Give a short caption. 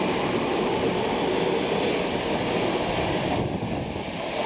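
Osaka Metro Tanimachi Line subway train running, its motor whine gliding in pitch over the steady rumble of the wheels.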